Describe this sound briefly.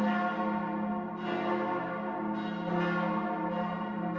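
Peal of four large swinging church bells cast by Rüetschi of Aarau in 1904, tuned F° A° c' f' to an F-major chord, the heaviest about 8,137 kg. The bells ring together, their strokes overlapping in a steady, unbroken stream of deep tones.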